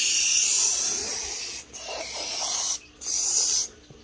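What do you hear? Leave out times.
Plush toy fabric rubbing and rustling close against the microphone as a plush is pulled out of a fabric bin: three bursts of rough hiss.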